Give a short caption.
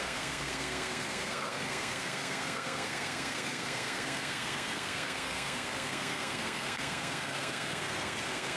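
Steady background hiss with no speech.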